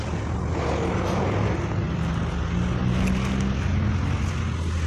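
A motor vehicle's engine running, a steady low drone.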